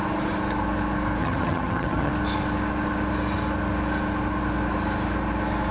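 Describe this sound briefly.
Steady hum of a running rotary phase converter, with light metal taps and scrapes from a tool on a motor's pressed-steel fan cover.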